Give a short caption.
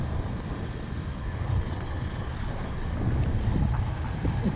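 Motorcycle running on the move: a steady, noisy rush with no clear engine note, swelling and easing slightly.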